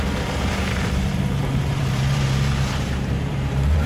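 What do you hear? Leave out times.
Komatsu SK820 skid-steer loader's diesel engine running steadily as the machine drives.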